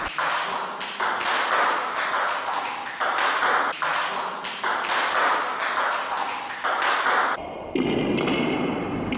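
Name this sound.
table tennis ball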